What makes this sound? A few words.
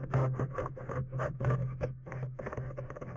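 underwater water noise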